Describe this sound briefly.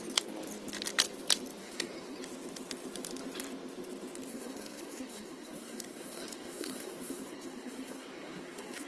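Irregular small clicks, taps and rustles of hands working small model-building materials, busiest in two spells.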